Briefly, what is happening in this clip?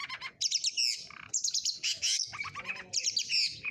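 A caged songbird singing continuously.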